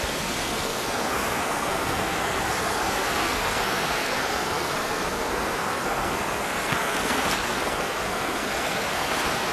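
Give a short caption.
Shallow surf washing in and out over a sandy beach: a steady rushing of water, with wind on the microphone.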